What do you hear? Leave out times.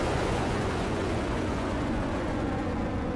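Electron rocket's nine Rutherford first-stage engines at liftoff.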